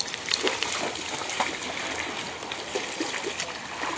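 Corgis and other dogs wading and splashing in shallow river water, a run of small irregular splashes over the steady wash of the water.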